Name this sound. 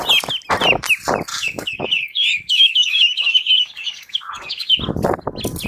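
duckling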